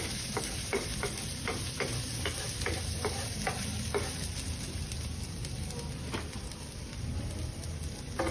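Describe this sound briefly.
Diced onions sizzling in hot oil in a nonstick wok.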